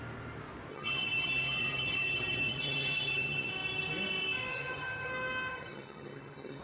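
Vehicle horn honking: one long held note of about three and a half seconds, which changes to a lower-pitched horn for about another second before it stops.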